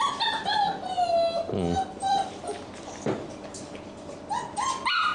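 Rottweiler puppies whining and whimpering: runs of short, high cries that step upward in pitch at the start and again about four and a half seconds in, with a quieter spell in between.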